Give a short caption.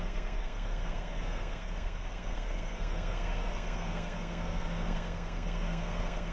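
Kubota compact tractor's diesel engine running steadily at idle.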